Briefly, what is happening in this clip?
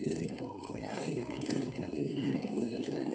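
Dirt bike engines on a trail.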